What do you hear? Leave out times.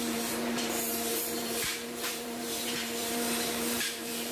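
Electric grinder running with a steady hum while grinding steel.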